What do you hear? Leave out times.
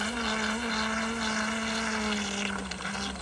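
Remote-controlled fishing boat's electric motor running with a steady whine as it tows a fishing net out across the water, its pitch rising and dipping briefly several times.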